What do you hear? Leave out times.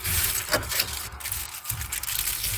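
A Reflectix foil bubble-insulation panel rubbing and scraping against a Jeep Wrangler's rear window as it is pressed and fitted into place by hand, with a few sharp knocks.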